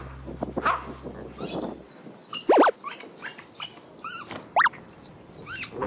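Dorgi (corgi–dachshund mix) puppy whining and yelping in a string of short high cries, with two loud rising-and-falling cries about two and a half and four and a half seconds in. The cries are a fussing tantrum for the older corgi's toy.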